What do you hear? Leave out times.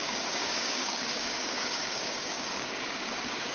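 A shallow mountain stream running over rocks, a steady rush of water.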